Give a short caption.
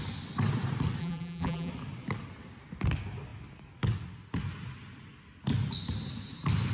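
Basketball dribbled on a hardwood gym floor: uneven runs of sharp bounces that echo through the large hall, with a few brief high sneaker squeaks as the player cuts and plants.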